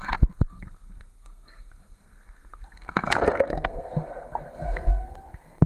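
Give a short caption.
Swimming-pool water heard through a camera at and below the surface: muffled gurgling and bubbling, with frequent sharp knocks and clicks.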